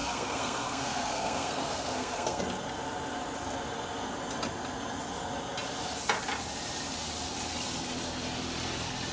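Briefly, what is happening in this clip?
Leafy greens stir-fried in a steel wok over a gas burner: a steady burner rush with sizzling, and a few sharp clacks of the metal ladle against the wok.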